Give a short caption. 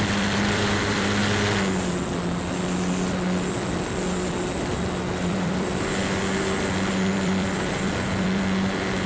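RC model airplane's motor and propeller heard from the onboard camera: a loud, steady whine over rushing wind.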